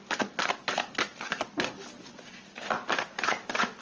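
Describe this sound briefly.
Oracle cards (the Wisdom of the Oracle deck) being hand-shuffled: rapid flicks and slaps of card against card in three quick runs with short pauses between them.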